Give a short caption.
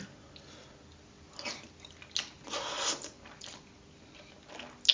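Close-miked eating of creamy fettuccine carbonara: wet slurping as the pasta strands are sucked in, and chewing, in irregular bursts with a few louder slurps.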